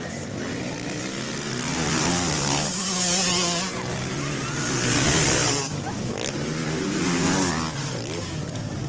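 Motocross dirt bikes racing past one after another, their engines revving up and down, loudest in three swells through the middle.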